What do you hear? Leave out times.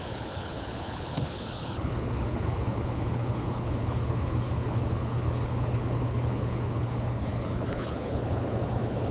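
Steady rumble of a hydroelectric dam's running generators and the water rushing out below them, with a strong low hum.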